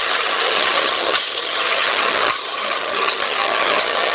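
Hockey-arena crowd noise: a steady din of spectators with the hiss of play on the ice. It drops and changes abruptly a couple of times, with sharp clicks at the breaks.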